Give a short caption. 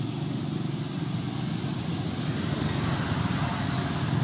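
Steady hum of a running motor-vehicle engine.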